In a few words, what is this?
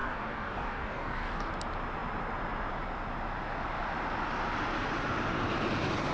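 traffic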